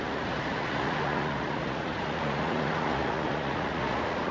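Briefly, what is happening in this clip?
Road traffic at an intersection: a steady wash of tyre and engine noise from passing cars and trucks.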